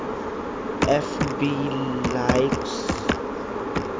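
Steady electrical buzz on a computer microphone, with a few sharp keyboard clicks and short bits of wordless humming from a voice.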